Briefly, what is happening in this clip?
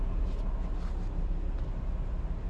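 Bus diesel engine idling with a steady low rumble, with a few light clicks over it.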